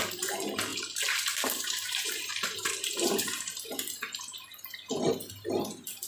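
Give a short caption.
Battered tempeh slices frying in shallow oil in a wok: a steady sizzle full of crackles and pops, with a wooden spatula scraping and knocking against the pan as the pieces are turned.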